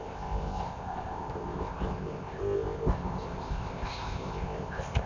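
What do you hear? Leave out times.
Docklands Light Railway train heard from inside the front of the carriage.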